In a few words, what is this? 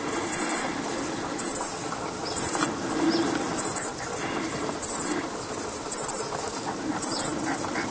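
insect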